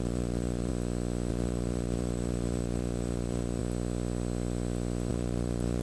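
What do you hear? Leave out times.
Steady electrical hum: a low, unchanging buzz with many even overtones.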